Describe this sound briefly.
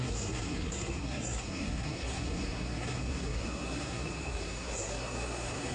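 R142 subway train arriving and braking into the station.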